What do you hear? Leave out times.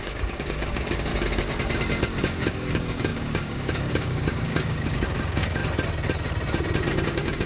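Vintage snowmobile's two-stroke engine running close by.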